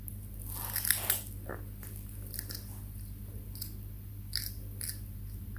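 Baby macaque biting into and chewing a piece of raw cucumber: short, crisp crunches, the loudest cluster about half a second in, then single bites every second or so. A steady low hum runs underneath.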